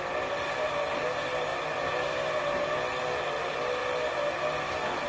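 Electrolux EWF9042R7WB front-loading washing machine running mid-cycle: its drum motor gives a steady whine whose pitch wavers slightly.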